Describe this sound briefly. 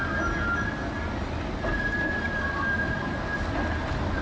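Water-balance funicular cars of the Leas Cliff Lift running on their rails: a steady low rumble.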